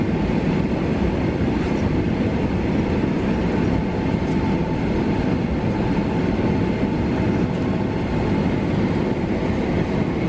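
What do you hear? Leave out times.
Steady cabin noise of a jet airliner taxiing: the jet engines running at idle, with a low rumble from the wheels rolling over the taxiway and a few faint steady whining tones.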